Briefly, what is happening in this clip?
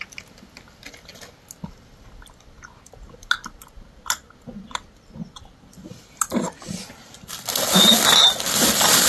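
Plastic snack wrappers and bags crinkling and rustling on and off.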